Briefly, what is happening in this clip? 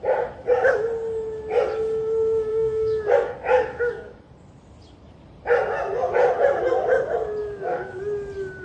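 A dog howling in two long bouts.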